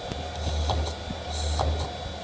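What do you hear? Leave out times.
Homemade 12 V motor mini drill press running, drilling a row of small holes in a printed circuit board.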